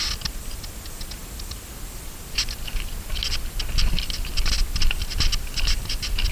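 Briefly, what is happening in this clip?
Rustling, scratching and crackling close to a wearable camera's microphone, in irregular bursts with two longer hissy rubs, over a constant low wind rumble.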